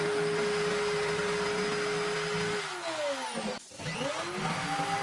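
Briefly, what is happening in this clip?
Router spindle of a homemade CNC router whining steadily as an end mill cuts a pocket into an aluminium plate.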